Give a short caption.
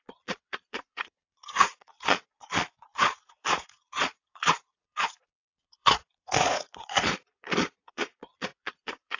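Crunchy cookie being bitten and chewed.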